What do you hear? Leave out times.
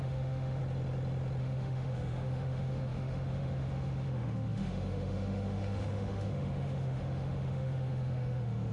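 Case 450C crawler dozer's diesel engine running steadily while finish grading.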